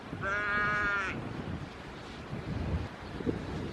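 A sheep bleats once, a steady call lasting about a second, over low wind rumble on the microphone.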